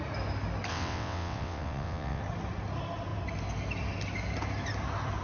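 Badminton rally: sharp cracks of rackets hitting the shuttlecock, one about half a second in and a few more in quick succession near the end, with short squeaks of shoes on the court floor over a steady low hum.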